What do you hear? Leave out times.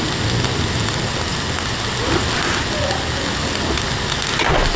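Thinly sliced sirloin steak sizzling and crackling steadily on a Blackstone flat-top griddle.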